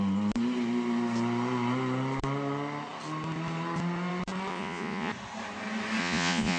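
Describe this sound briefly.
Rally hatchbacks at competition pace taking a tight bend one after another. Their engines rev high, drop sharply on braking and gear changes, and climb again as each car accelerates away.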